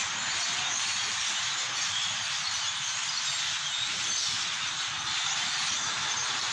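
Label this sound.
bird flock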